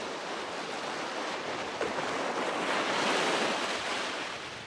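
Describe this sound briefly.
Ocean surf washing onto a beach.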